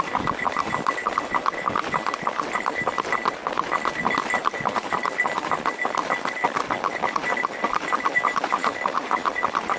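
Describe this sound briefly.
Horse's hooves clip-clopping on an asphalt road, a quick, even rhythm of sharp hoofbeats.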